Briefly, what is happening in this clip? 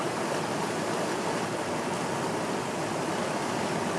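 River water flowing in a steady, unbroken rush, even in level throughout.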